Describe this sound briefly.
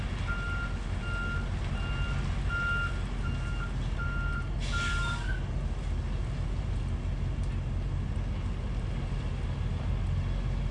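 A semi-truck backing up: its reverse alarm beeps steadily over the low rumble of the diesel engine.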